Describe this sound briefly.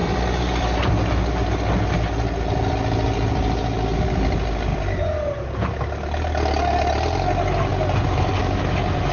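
Backhoe loader's diesel engine running and working, its revs stepping up and down as the front bucket pushes and spreads gravel on a dirt road, with scattered short knocks.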